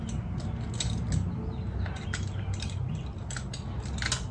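Scattered light clicks and taps of small parts and tools being handled while a plastic handlebar display mount is fitted to an e-bike, over a steady low hum.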